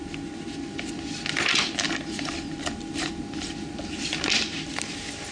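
Paper pages of a magazine-style TV guide being turned by hand: a few short rustles, the loudest about one and a half seconds in, and a sharp flick of a page a little before four and a half seconds in.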